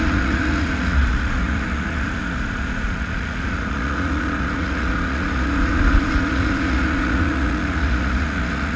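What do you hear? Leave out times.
Kawasaki KLX300 single-cylinder four-stroke dirt bike engine running under way, its pitch rising and falling with the throttle.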